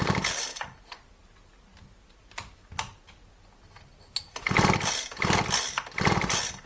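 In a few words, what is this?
recoil starter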